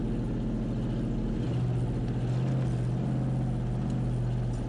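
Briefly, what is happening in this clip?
Off-road vehicle's engine running at low speed as it crawls along a rough trail.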